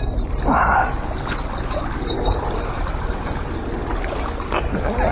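Small waves lapping and trickling against the rocky lakeshore, a steady wash with two brief louder sounds, one about half a second in and one near the end.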